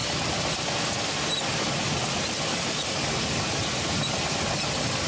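Old truck driving, heard as a loud, steady rushing noise with no clear tone.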